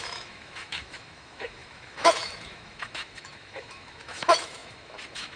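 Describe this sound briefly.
Steel rapier blades clinking.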